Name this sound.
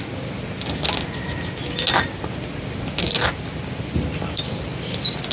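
bird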